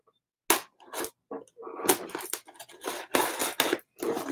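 Scissors cutting and scraping at a styrofoam shipping box: a couple of short, crisp snips, then a quicker run of cuts and scrapes from about two seconds in.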